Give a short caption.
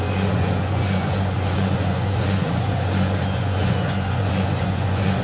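Several Hotpoint front-loading washing machines running together on a spin-only cycle, their drums turning at low speed with a steady motor hum.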